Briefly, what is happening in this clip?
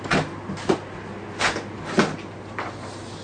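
Cardboard aquarium packaging being opened and handled: a string of irregular knocks, taps and scrapes as the box flaps are pulled open.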